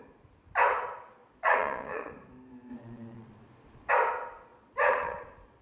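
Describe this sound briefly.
Golden retriever barking at another dog over chew bones.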